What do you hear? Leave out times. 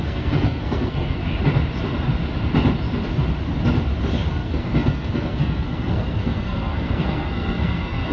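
JR 205 series electric train running on the line, heard from inside the lead cab car: steady wheel-on-rail running noise with rail-joint clicks now and then.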